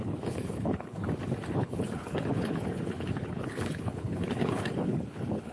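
Mountain bike riding fast down a rough dirt trail: wind rushing over the microphone mixed with tyre noise and the frequent rattles and knocks of the bike over rocks and ruts.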